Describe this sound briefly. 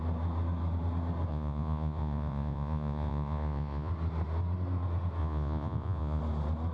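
Polaris Sportsman 700 ATV engine working to free the stuck quad from deep mud.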